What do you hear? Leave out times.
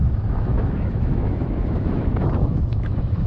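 Wind buffeting the camera microphone as a chainless mountain bike coasts down a rough dirt trail, with tyres running over dirt and gravel and frequent rattling knocks from the bike.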